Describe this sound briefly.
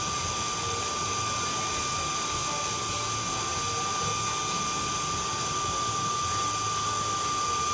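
Bolt Buster II handheld induction heater running a heat cycle on a seized, rusted-on nut.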